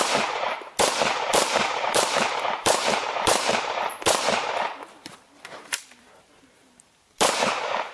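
A semi-automatic pistol firing a quick string of about ten shots, roughly one every two-thirds of a second, each with a trailing echo. The shots break off for about three seconds past the middle, then two more come near the end.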